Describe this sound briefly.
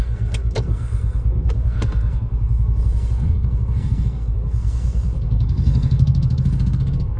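Car's engine and tyres heard from inside the cabin while driving slowly over a rough dirt track: a steady low rumble.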